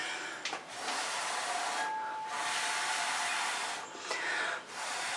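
A plastic swipe card dragged across wet fluid acrylic paint on a stretched canvas: soft hissing scrapes in four long strokes, each a second or more, with short pauses between.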